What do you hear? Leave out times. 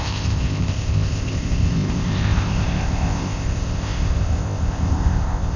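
Low, steady rumble of an approaching storm.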